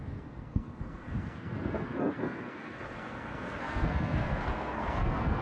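Embraer E190's twin General Electric CF34 turbofan jet engines on final approach, a steady jet noise that grows louder as the aircraft nears. Wind buffets the microphone in gusty low rumbles.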